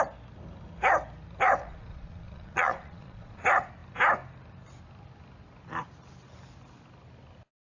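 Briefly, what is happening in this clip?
Dogs barking.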